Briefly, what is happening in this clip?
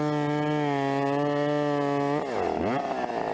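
Vintage McCulloch Pro Mac 700 two-stroke chainsaw running at high revs and cutting into a log, its engine pitch dropping and recovering several times.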